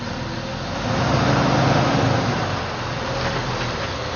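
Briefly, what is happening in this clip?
Jeep Wrangler TJ's 4.0-litre straight-six engine running as the Jeep drives at low speed.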